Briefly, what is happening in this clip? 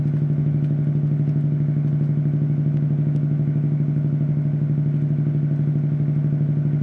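Steady drone of a ship's engine machinery heard on deck: a low, even hum with a slight regular pulse.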